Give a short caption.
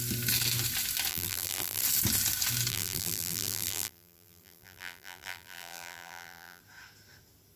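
Strips of Spam sizzling as they fry in a pan, nudged with a silicone spatula. Before that, the spatula scrapes and taps in the pan.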